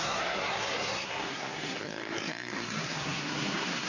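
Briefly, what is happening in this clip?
Motocross bikes' engines buzzing and revving as they race past, the pitch rising and falling with the throttle over a steady din.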